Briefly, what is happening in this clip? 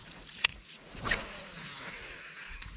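Baitcasting rod and reel being cast and wound in: two casts, each with a whir of line off the spool that falls in pitch, and sharp clicks of the reel between them.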